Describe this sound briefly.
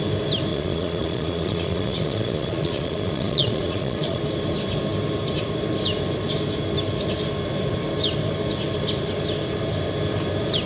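Outdoor ambience.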